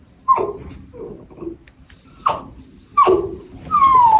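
Small dog whining on a leash, a series of short whines that each fall in pitch, the last one longer. It is impatient complaining at being made to wait to go out.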